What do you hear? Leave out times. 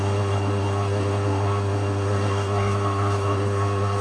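A steady machine hum with a few short metal clinks while a carbide end mill is fitted into a milling machine spindle and tightened with a spanner.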